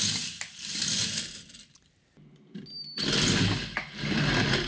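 K'nex roller coaster train rattling and rushing along its plastic track as it is launched by a homemade linear synchronous motor's electromagnet coils. The sound comes twice, with a short silence between the two runs, and each run is preceded by a brief high whine.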